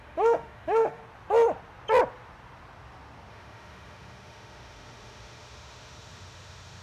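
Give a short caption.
A dog barking.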